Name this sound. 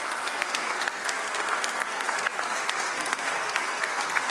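applause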